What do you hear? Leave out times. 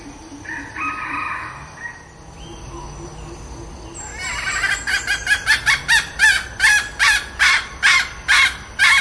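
Red junglefowl hen cackling.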